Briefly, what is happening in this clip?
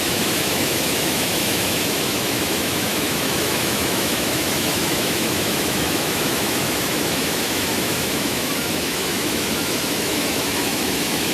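Waterfall rushing steadily: an even, unbroken wash of water noise.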